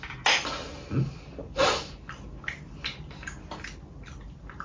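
A few sharp, breathy snorts through the nose, the loudest about half a second in, from a person tasting food. They are followed by a string of small, soft clicks.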